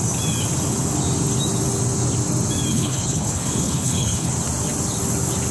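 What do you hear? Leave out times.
Outdoor ambience of a steady high-pitched insect chorus and low wind rumble on the microphone.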